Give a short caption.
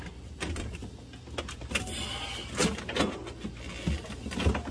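Plastic inner cover panel of a Samsung refrigerator being pressed into place, its clips snapping in: a handful of separate knocks and clicks over a steady low hum.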